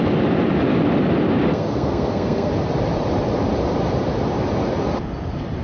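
Ocean waves breaking and washing on the beach, with wind buffeting the microphone. The sound drops abruptly in two steps, about two seconds in and again about five seconds in.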